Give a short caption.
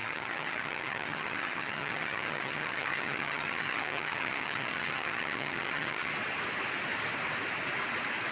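Shallow rocky stream rushing steadily, with water spilling over a low concrete edge close by.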